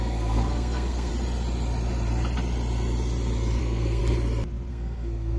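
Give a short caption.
Heavy diesel engines idling steadily with a deep, low rumble.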